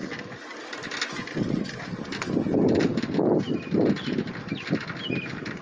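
A bicycle ridden along a paved road: uneven low rushing gusts with scattered light rattles, the loudest gust about halfway through, and a few faint high bird chirps.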